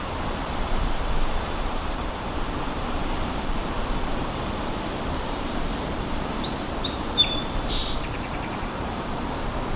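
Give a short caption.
Woodland ambience: a steady rushing noise with a strong low rumble.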